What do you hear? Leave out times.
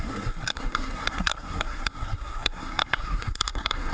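Dirt bike engine running hard and revving as it climbs a rocky trail, with the pitch swelling up and down several times. Many sharp clicks and knocks from stones and the rough ground mix in.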